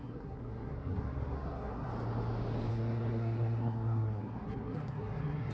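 A motor vehicle driving past on a road. Its engine hum and tyre noise swell from about half a second in, and a steady low hum holds for a couple of seconds, dips, then returns near the end.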